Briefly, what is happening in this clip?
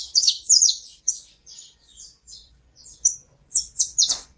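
Saffron finches.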